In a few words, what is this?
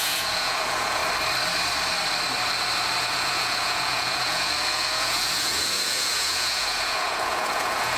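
car engine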